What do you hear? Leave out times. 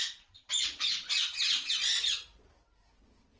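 Budgerigars (pet parakeets) chirping and chattering in quick runs of short, high calls with brief pauses.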